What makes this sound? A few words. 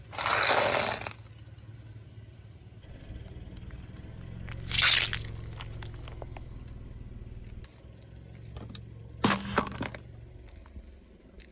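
car tyre crushing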